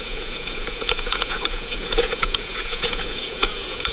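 Sea water rushing and splashing along the hull of a sailing yacht heeled over in rough waves, with scattered short knocks and splashes; the loudest cluster of knocks comes near the end.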